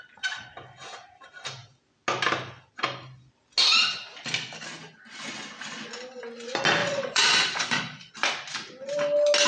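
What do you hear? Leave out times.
Irregular metal clinks and clanks of a 12 mm T-wrench being worked on the nuts of a motorcycle silencer's steel mounting bracket, with the bracket and tool knocking together.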